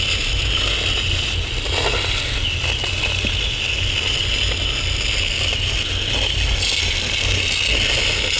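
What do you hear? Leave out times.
Coil cleaner being sprayed onto an air conditioner's evaporator coil and foaming on the dirty fins: a faint steady hiss over a low rumble, swelling a few times.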